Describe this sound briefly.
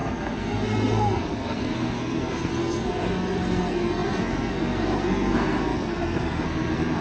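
New Holland TD5.90 tractor's diesel engine running steadily as it tows a trolley at low speed, with a wavering whine above the engine note.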